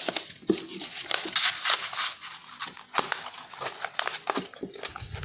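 A sheet of A4 paper being rolled tightly by hand into a tube: irregular rustling and crackling of the paper, with sharp little clicks as it is pressed and turned.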